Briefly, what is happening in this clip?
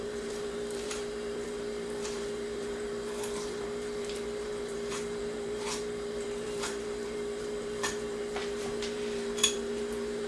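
A steady electrical hum, with faint scattered clicks and scrapes of a sharp knife slicing through a northern pike's flesh and along its bones on a countertop.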